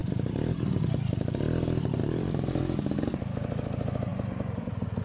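Trials motorcycle engine blipping and revving unevenly, then dropping back to a quieter, steadier running about three seconds in.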